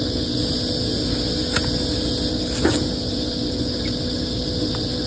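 Steady machine hum and hiss, with two sharp clicks about one and a half and two and a half seconds in.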